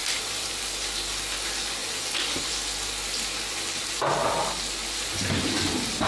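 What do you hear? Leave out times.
Chunky leeks sizzling steadily in hot chicken fat in a frying pan.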